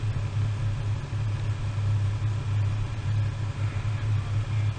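Snowmobile engines idling, a steady low hum.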